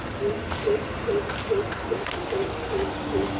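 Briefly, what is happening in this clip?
A bird hooting.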